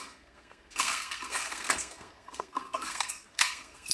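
A hand rummaging in a small stainless-steel bowl of dog treats, with a run of clinks and rattles starting about a second in.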